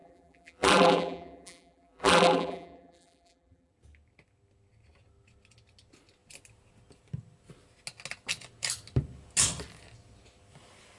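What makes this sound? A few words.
pistol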